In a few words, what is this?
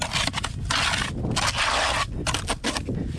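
mortar scraping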